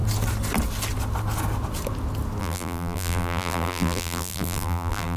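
A dog eating chicken off a plate: chewing and licking, with a few sharp clicks.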